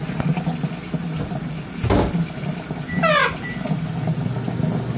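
Kitchen tap running into the sink, a steady hiss while the water heats up. A sharp knock about two seconds in, and a short squawk from a baby macaw a second later.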